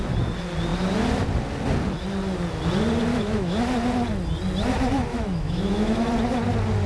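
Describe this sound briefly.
3DR Solo quadcopter's electric motors and propellers whirring close to the onboard camera, the pitch rising and falling as the throttle changes.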